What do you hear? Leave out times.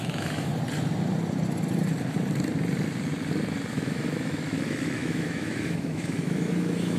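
Level-crossing warning bell sounding a repeated alternating chime over the steady running noise of a passing KAI passenger train.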